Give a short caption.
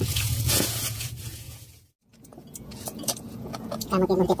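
Eating sounds at a table: light clinks of plates and small clicks as food is handled, over a steady low hum.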